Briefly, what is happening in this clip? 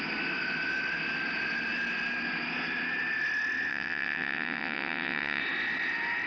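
Twin-engine jet airliner coming in to land: its engines make a steady rushing noise with a whine that climbs slowly in pitch throughout.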